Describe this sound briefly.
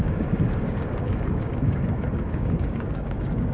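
Rush of wind and road noise from a moving car: a steady, heavy low rumble.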